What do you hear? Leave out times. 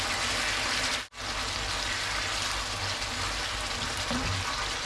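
Tomato-paste sauté in a hot frying pan sizzling and bubbling as ladlefuls of broth are poured in.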